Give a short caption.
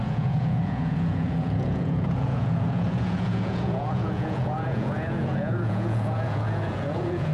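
A pack of Hobby Stock race cars' engines running hard around a short oval track. The engine pitch keeps rising and falling as the cars accelerate down the straights and back off into the turns.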